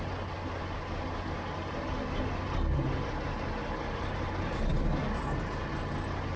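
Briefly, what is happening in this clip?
Kenworth W900 semi truck's diesel engine idling, with a few sharp clicks and knocks.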